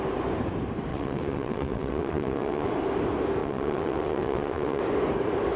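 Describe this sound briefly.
Airbus A380 airliner's four Rolls-Royce Trent 900 turbofans running as the aircraft taxis and turns onto the runway.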